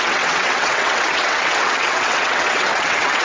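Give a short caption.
Studio audience applauding, steady and unbroken.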